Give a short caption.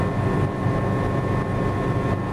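Helicopter cabin noise in flight: a steady drone of engine and rotors with a high, steady whine over it.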